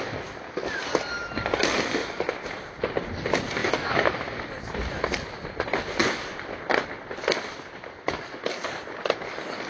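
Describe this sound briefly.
A continuous barrage of fireworks: a dense run of bangs and crackling.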